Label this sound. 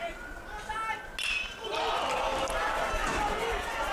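baseball bat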